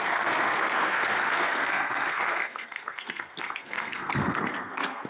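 Audience applauding: a dense patter of many hands clapping that thins out after about two and a half seconds into scattered separate claps.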